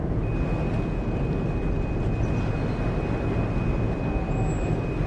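Ship engines running with a steady low rumble under an even wash of water and wind noise. A thin, steady high whine comes in about half a second in and holds.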